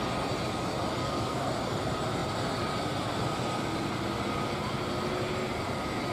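Boeing CH-47F Chinook helicopter running on the ground, its turbines and rotors making a steady drone with a faint high whine.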